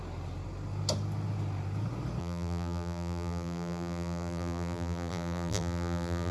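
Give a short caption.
Toyota LandCruiser 80 Series four-wheel drive crawling up a rutted dirt track, its engine growing louder as it approaches and passes close, with a few sharp clicks along the way.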